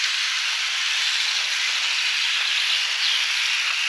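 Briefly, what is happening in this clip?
A group of bicycles rolling past on a paved road: a steady hiss of tyres and freewheels.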